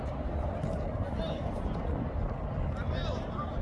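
Outdoor ambience of a training pitch: a steady low rumble, most likely wind on the microphone, with a few faint distant calls from players on the field.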